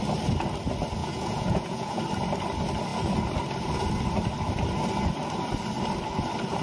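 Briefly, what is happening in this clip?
Hand-turned stone quern (chakki) grinding lentils.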